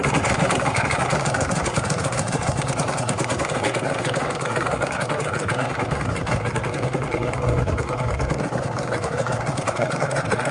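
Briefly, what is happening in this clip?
Aprilia RS125's 125 cc two-stroke single-cylinder engine idling steadily.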